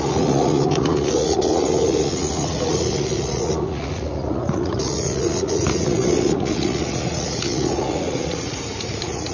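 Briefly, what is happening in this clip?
Aerosol spray can of asphalt primer spraying in long runs with several brief pauses.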